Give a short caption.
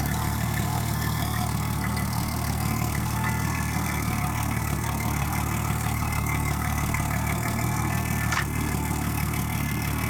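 Yamaha F250 250 hp four-stroke V6 outboard idling steadily just after start-up, run out of the water on a flushing hose.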